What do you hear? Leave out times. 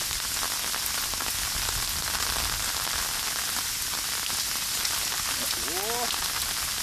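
Heavy rain falling steadily, pattering on the ground and foliage and ticking on an umbrella just above, with wind gusting on the microphone as a low rumble.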